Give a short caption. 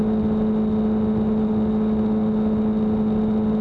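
Car cruising on a motorway at about 73 mph, heard from on board: a steady humming drone over constant road and tyre noise.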